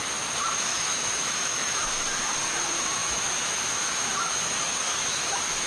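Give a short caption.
Rainforest stream ambience: a steady rush of flowing water under a constant high-pitched whine.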